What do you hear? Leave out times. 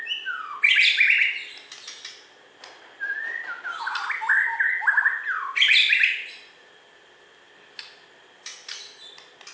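White-rumped shama (Bornean murai batu) singing.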